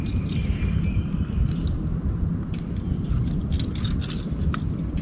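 Steady high-pitched chorus of insects, with a few faint clicks about halfway through.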